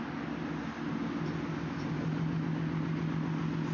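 Car engine running at a steady idle, a low even hum whose pitch steps up slightly about one and a half seconds in.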